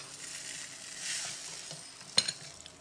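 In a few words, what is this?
pouring seeds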